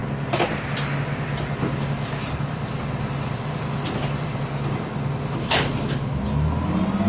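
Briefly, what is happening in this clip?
The Detroit Diesel 6V92TA two-stroke V6 diesel of a 1994 New Flyer D40 bus, heard from inside the cabin.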